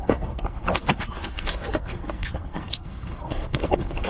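Close-miked mouth sounds of drinking and eating: gulping from a glass, then chewing food taken from a fork, in many short irregular clicks and smacks.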